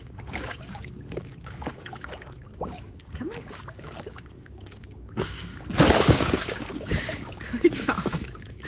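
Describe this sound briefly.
Pool water splashing and sloshing as a mastiff puppy moves about in it.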